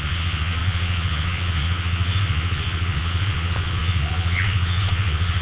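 An engine running steadily at idle: a low, evenly pulsing hum with a constant higher hiss, and a couple of faint short chirps about four and a half seconds in.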